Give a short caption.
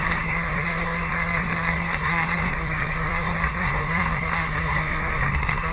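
A vehicle engine running steadily at cruising speed, heard from on board, with wind rushing over the microphone.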